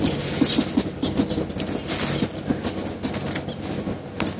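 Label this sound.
gopher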